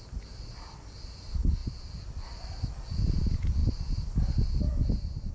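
Cat crunching dry kibble close by, in bouts of chewing about one and a half seconds in and again from about three seconds in. Behind it, insects chirp in a steady pulse, about three every two seconds.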